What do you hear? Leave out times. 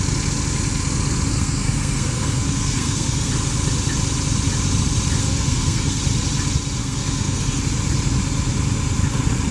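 An engine idling steadily with a low, even hum.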